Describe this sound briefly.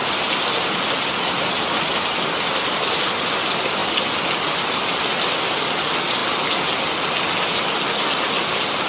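Steady, soft rain: an even hiss of falling rain that keeps on without change.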